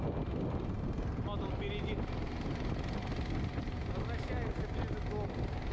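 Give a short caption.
Motorised snow dog's small engine running steadily under load as it tows two laden sleds over packed snow, heard from the towed sled.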